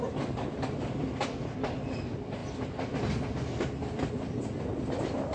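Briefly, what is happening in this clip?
Passenger train carriages running along the track, a steady rumble and rattle with the wheels clicking over rail joints, heard through an open carriage doorway.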